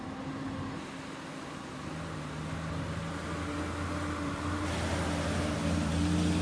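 Diesel engine of a road train running steadily as the multi-trailer truck drives through floodwater over a causeway, over a haze of rushing, splashing water. It grows louder as the truck draws near, with a deeper engine note joining about one and a half seconds in.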